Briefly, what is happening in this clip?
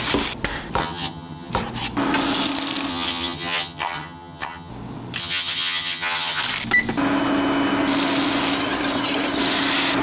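A run of kitchen food-prep sounds in turn.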